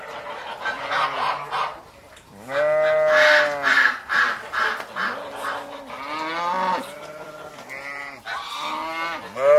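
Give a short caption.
Cattle mooing.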